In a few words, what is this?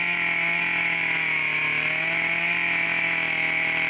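brush cutter engine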